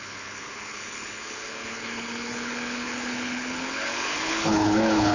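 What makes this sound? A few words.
car engine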